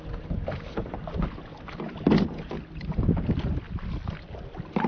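Wind rumbling on the microphone of a kayak out on the water, with a few sharp knocks, the loudest about two seconds in and another near the end.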